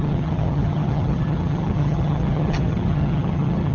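Steady low rumble of street traffic. A single brief high click sounds about two-thirds of the way through.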